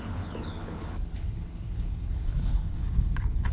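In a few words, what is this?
power drill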